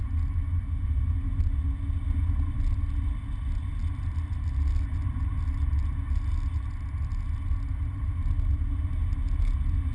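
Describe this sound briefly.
Engine and tyre rumble of a Mini hatchback heard from inside the cabin while driving on a wet road, low and steady with small rises and falls in loudness.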